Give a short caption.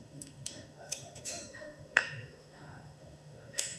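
Scissors trimming the ends of a silk-thread tassel.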